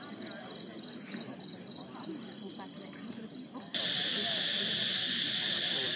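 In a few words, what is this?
cricket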